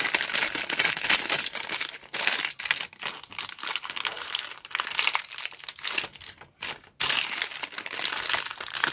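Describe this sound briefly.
Clear plastic kit bag crinkling as it is handled, cut open with a hobby knife and the plastic part is worked out of it.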